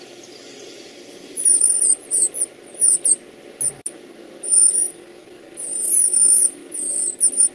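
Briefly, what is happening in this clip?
Northern cardinal nestlings begging at the nest.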